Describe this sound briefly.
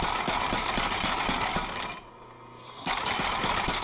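Homemade mechanical power hammer pounding hot steel between its combo dies in fast, continuous blows.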